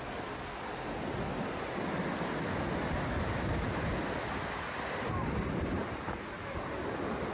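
Flooded Parvati River running high and fast: a steady, loud rush of churning whitewater.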